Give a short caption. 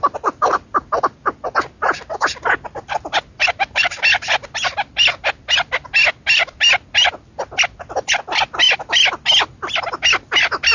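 Chukar partridge calling: long runs of rapid, repeated clucking notes that swell and fade in bouts.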